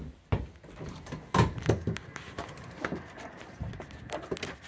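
A house door and a screen door being opened on the way outside: a heavy thump about one and a half seconds in, then several sharper clicks and knocks of latch and frame.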